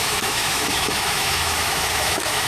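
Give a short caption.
Seared beef chunks sliding out of a metal pan into a metal pot, with a few scattered clicks and clinks of metal against metal.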